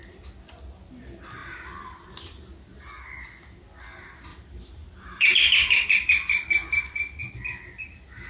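A bird calling in the background: a loud, rapid trill about five seconds in that falls in pitch and fades over about two seconds, with softer short chirps before and after.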